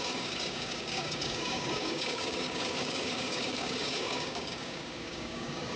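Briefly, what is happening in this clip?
CNC lathe running and turning a metal shaft: steady spindle and cutting noise with a few steady tones.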